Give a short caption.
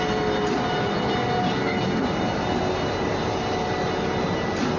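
Stadler Eurodual locomotive and its loaded freight wagons rolling along the track: a steady rumble with a constant engine hum and a couple of sharp clicks.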